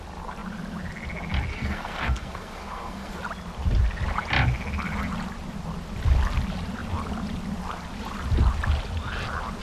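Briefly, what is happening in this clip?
A chorus of frogs croaking.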